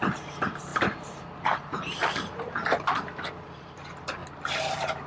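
Paintbrush working antifoul paint onto a boat's hull in short, irregular strokes, and dipped into the paint tin.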